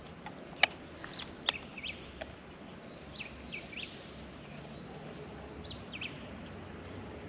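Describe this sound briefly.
Birds chirping, with many short high calls that sweep downward, over a steady outdoor hiss.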